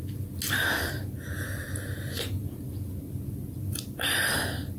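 A person breathing out hard twice, about a second in and again near the end, with a faint click between, over a low steady hum.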